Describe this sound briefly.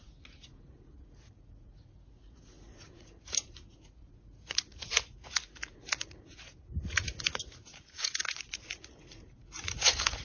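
Foil trading-card booster pack being torn open and crinkled by hand.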